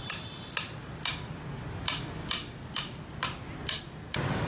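A hammer striking the back of a knife blade to drive it through a large grouper's head: about nine sharp metallic knocks, roughly two a second, each with a short ring. Near the end a steady motor noise cuts in abruptly.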